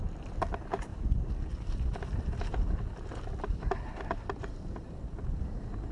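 Mountain bike rolling along a dirt singletrack, heard from a handlebar camera: a steady wind rumble on the microphone with scattered clicks and rattles from the tyres and bike over the rough ground.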